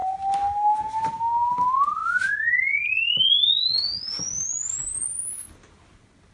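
Sine-wave frequency-sweep test tone played through an Onn 37-inch Bluetooth stereo soundbar. It rises slowly at first, then climbs steadily faster into a very high whistle and cuts off about five and a half seconds in, with faint knocks underneath.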